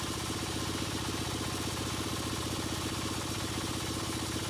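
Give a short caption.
Large band sawmill running and cutting through pine timber: a steady, loud machine drone with the blade's hiss in the wood, unchanging throughout.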